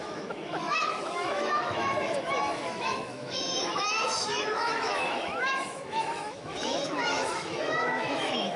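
A group of young children talking and calling out all at once, many high voices overlapping.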